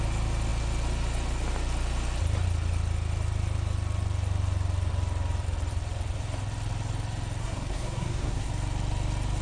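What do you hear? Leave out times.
Honda CB200X single-cylinder engine's exhaust under way on the road, a low thrum that eases and picks up again several times as the throttle changes.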